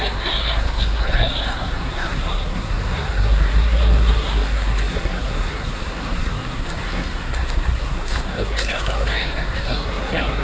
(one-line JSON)
{"title": "金山面公園, Hsinchu City - Walking in the park", "date": "2017-09-27 14:48:00", "description": "Walking in the park, Binaural recordings, Sony PCM D100+ Soundman OKM II", "latitude": "24.78", "longitude": "121.02", "altitude": "92", "timezone": "Asia/Taipei"}